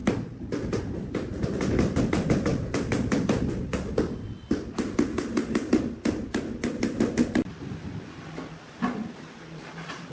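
Rubber mallet tapping a large ceramic floor tile down into its wet mortar bed to seat and level it: quick repeated blows, about four a second, that stop about seven and a half seconds in, followed by a few scattered knocks.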